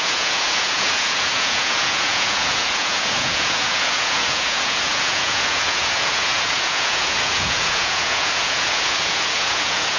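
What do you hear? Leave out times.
Heavy rainstorm pouring down on garden foliage and paving, a dense, steady hiss that holds even throughout.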